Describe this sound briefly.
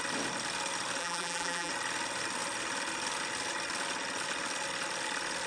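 Small metal Stirling engine: a few light clicks as the flywheel is turned by hand.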